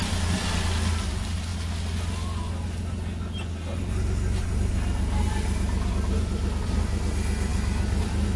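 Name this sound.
truck engine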